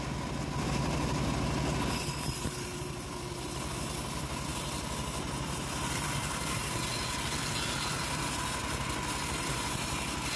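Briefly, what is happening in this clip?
Home-built band sawmill running steadily, its blade ripping a length of acacia log.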